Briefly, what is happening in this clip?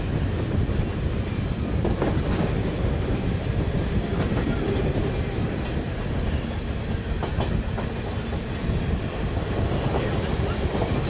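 Steady rumble and clatter of rail wheels, heard from aboard a moving train passing a long potash train of covered hopper cars, with scattered clicks over the rail joints.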